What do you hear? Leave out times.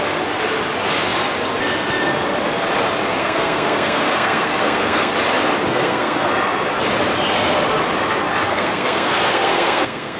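Car assembly line factory noise: a steady machinery and conveyor din with faint steady tones, broken by short bursts of hissing.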